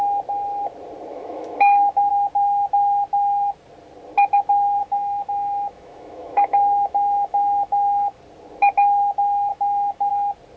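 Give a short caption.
Morse code (CW) received on a Tecsun PL-330 shortwave receiver.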